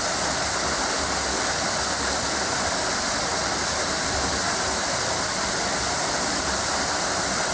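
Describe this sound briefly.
Lichtenhain Waterfall rushing steadily down over rocks.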